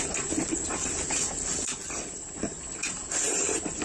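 A person eating rice with his fingers: chewing and smacking the lips, with a few short wet clicks from the mouth, the loudest a little under two seconds in.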